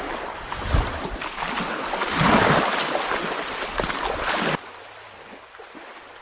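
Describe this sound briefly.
Small waves washing on a sandy shore, with wind.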